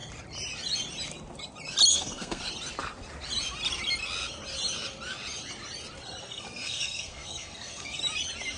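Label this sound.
parrots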